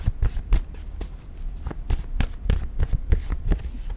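A worn deck of tarot-style cards being shuffled by hand: a steady run of quick, irregular card flicks and slaps.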